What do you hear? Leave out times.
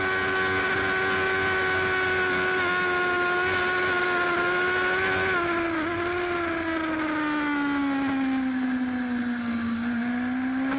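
Race superbike engine heard from on board the bike, its pitch rising and falling smoothly as the rider gets on and off the throttle through corners.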